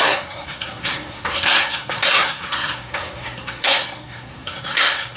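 Gear shift lever and linkage of a 2013 Yamaha R1 being worked up and down by a boot, giving about ten sharp metallic clicks and clunks, some with a brief ring, as the lever height is test-fitted with the engine off.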